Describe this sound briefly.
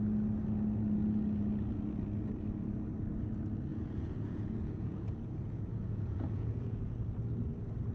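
Bass boat's Mercury 300XS outboard running at low speed, with wind on the microphone.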